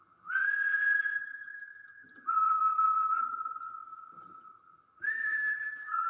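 A two-note whistle, a high held note dropping to a lower one that fades slowly, heard twice; the second pair is shorter.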